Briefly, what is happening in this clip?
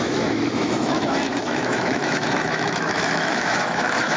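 Tank driving on a dirt track: a loud, steady mix of engine and running-gear noise that holds without a break.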